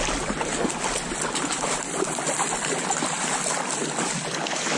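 Shallow marsh water trickling and lapping, with many faint scattered ticks and small splashes.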